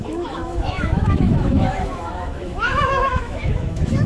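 Voices of a crowd of visitors, children among them, talking and calling out in the background, with one voice calling out more loudly near the end.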